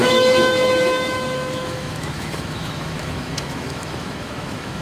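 A bugle call ending on one long held note, lasting about two seconds, then fades into outdoor background noise with a few faint clicks.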